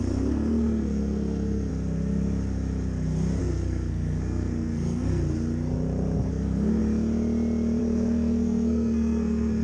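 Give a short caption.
Can-Am ATV's V-twin engine running under way, its pitch rising and falling with the throttle several times.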